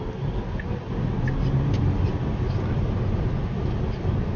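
Tyre and wind noise inside a Tesla Model S cabin at speed: a steady low rumble.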